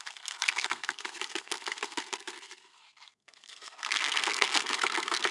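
Dried luffa gourd being broken apart and shaken by hand: its brittle skin and fibers crackle and tear, and loose seeds drop into a plastic bucket. The crackling comes in two spells with a short pause about three seconds in.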